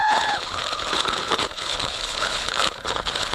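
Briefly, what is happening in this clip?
Spray from the Iguaçu waterfalls pouring down onto the boat and camera like heavy rain, a dense rushing hiss of water.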